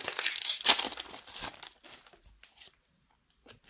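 Foil wrapper of a Pokémon trading-card booster pack being torn open and crinkled, a dense crackle for about the first two seconds, then a few faint ticks and rustles.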